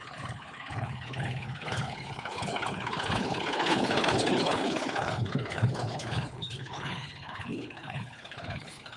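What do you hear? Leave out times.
Diesel farm tractor engines running under load while pulling trailers over a dirt track, the engine note rising and falling as the tractors drive.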